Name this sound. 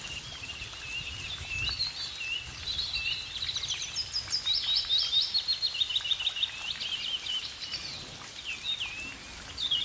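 water splash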